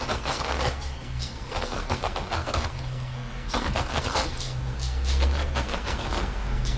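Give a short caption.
Stainless steel pineapple corer-slicer being twisted down into a whole pineapple.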